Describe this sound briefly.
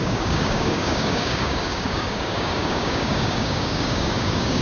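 Rough sea breaking and washing over shoreline rocks, a dense steady rush of surf with wind buffeting the microphone.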